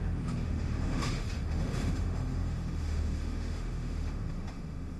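Alexander Dennis Enviro 200 Dart single-deck bus heard from inside the saloon while under way: a steady engine and road rumble, with a brief clatter about a second in. The rumble eases a little near the end.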